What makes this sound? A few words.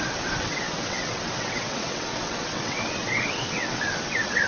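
waterfall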